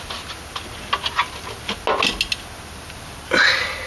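Clicks and knocks of a Jeep 4.0 valve cover being worked free by hand and lifted off the cylinder head, with a sharper knock about two seconds in and a brief scrape near the end.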